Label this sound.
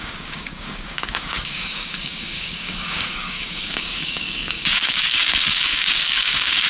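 frying bacon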